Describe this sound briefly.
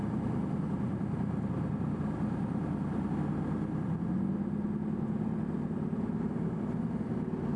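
Boat engine running steadily with a loud, low drone.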